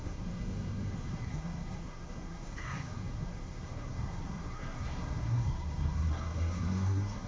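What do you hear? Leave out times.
Road traffic heard from inside a car, engines running low and steady.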